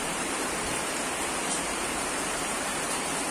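Steady, even background hiss with no distinct events, cutting off suddenly at the end.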